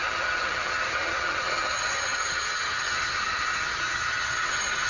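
HO-scale model trains running on a layout: a steady hiss and whirr with a few held whining tones.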